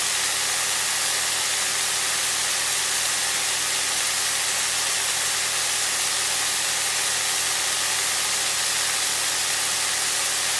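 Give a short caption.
Cessna light aircraft's piston engine and propeller droning steadily in level cruise, heard inside the cockpit under an even hiss.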